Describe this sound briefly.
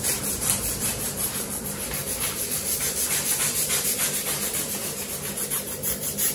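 A hand-held nail file rubbing across artificial nails in rapid, even back-and-forth strokes, shaping the tips to a point.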